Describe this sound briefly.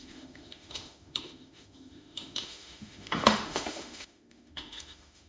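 Hand tools working on rusty metal moped parts.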